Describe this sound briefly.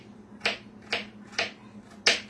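Knife chopping green bell pepper on a plastic cutting board.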